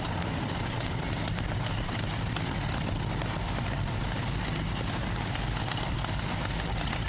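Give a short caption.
16-inch gauge gasoline-powered miniature park train running along the track, heard from aboard a passenger car: a steady low rumble with scattered short clicks of the wheels and cars.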